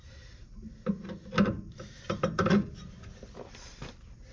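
A cluster of metal clunks and scrapes in the middle as a new shock absorber is worked onto its lower mounting stud on a 1974 Mack truck's front suspension.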